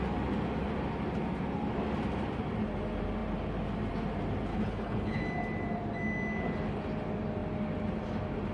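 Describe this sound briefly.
Scania K230UB bus's five-cylinder diesel engine and ZF Ecomat automatic gearbox running at a steady cruise, heard from inside the passenger cabin with road noise and a faint steady whine. Short high beeps sound several times.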